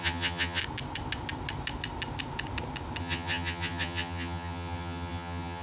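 A rapid, even series of light, sharp clicks, about five a second, growing a little fainter and stopping about four and a half seconds in.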